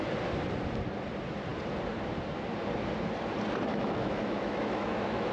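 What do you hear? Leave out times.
Steady wind rushing over the camera's microphone.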